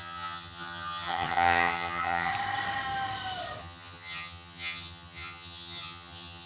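A rooster crowing once, a long call starting about a second in, followed by a few short bird calls.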